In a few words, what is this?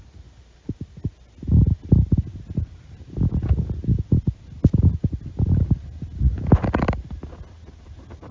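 handling noise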